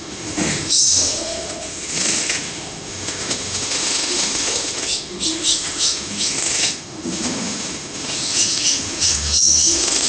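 A young red-cowled cardinal (galo-campina) flapping its wings in a cage, in short flurries of wingbeats, the loudest about half a second in and near the end.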